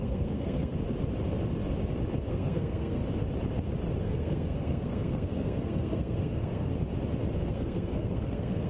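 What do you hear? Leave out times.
Steady wind rush over a motorcycle-mounted camera, mixed with a Honda ST1300's V4 engine running at road speed.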